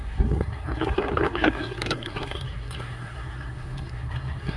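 Degreaser liquid splashing and dripping in a bucket as a wet stone slice is lifted out, mostly between about one and two and a half seconds in, with a knock about half a second in, over a steady low rumble.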